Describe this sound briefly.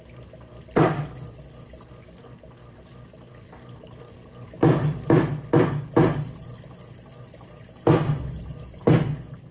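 Electrolux LAC09 top-load washing machine with water running and sloshing in its tub, broken by a string of sharp, irregular knocks, some in quick runs of three or four.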